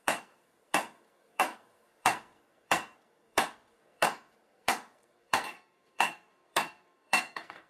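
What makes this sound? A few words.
hammer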